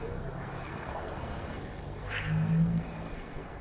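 Street noise heard from a moving bicycle: wind rush and the rumble of city traffic. A low hum swells briefly a little past halfway.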